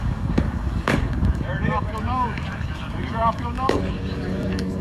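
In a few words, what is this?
catcher's mitt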